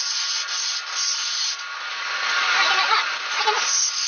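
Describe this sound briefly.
A turning chisel cutting into a wood blank spinning on a lathe: a steady shaving, scraping noise broken by many short gaps as the tool comes off the wood.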